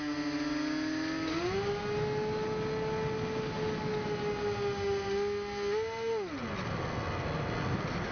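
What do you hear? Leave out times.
Electric motor and propeller of a Firebird Stratos RC plane, heard from its onboard camera: a whine whose pitch drops and rises with the throttle.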